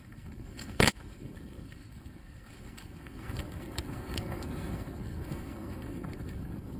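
Mountain bike rolling fast down a dirt trail covered in leaves: steady tyre rumble with wind rushing over the microphone, growing louder in the second half. A single loud, sharp knock about half a second in.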